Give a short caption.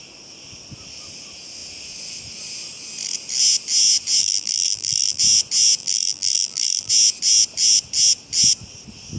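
Cicadas singing in the summer heat: a steady high buzz.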